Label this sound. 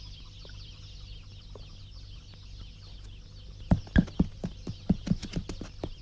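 wildlife ambience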